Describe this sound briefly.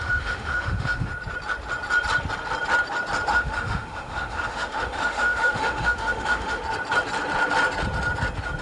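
Fowell steam traction engine travelling along a road.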